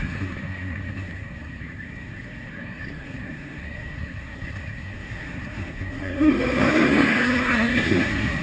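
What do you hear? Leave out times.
Motocross bike engine heard from on board, revving up and down repeatedly as the rider works the throttle around the track.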